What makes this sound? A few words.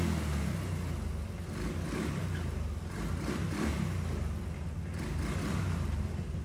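buggy engine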